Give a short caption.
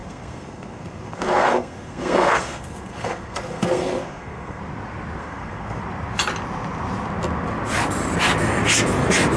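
Rubbing and scraping as a wooden moulding flask packed with foundry sand is handled and turned over: two longer rubs early on.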